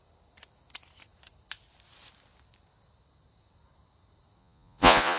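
A few faint clicks, then a single shot from a Glock 19 9mm pistol about four and a half seconds in, loud and sharp, with a long echo that fades away.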